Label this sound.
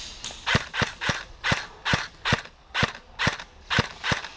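airsoft gun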